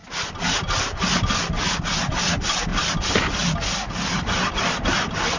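Aluminum cylinder head from a Jeep 3.7L V6 rubbed by hand back and forth over sanding discs on a flat metal table: a rapid, even scrubbing of about five strokes a second that stops near the end. This is the final hand-lapping of the head's deck surface, done to reveal low spots under a light spatter of black paint.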